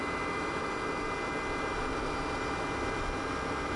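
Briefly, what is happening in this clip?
Tracked asphalt paver's diesel engine running steadily.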